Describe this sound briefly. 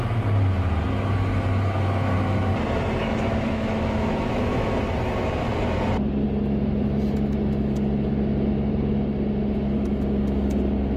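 Audi A4 quattro's 1.8-litre turbocharged four-cylinder engine making a pull on a chassis dynamometer.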